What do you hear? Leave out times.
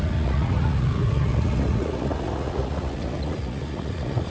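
A vehicle's engine runs with road and wind noise, heard from inside the moving vehicle.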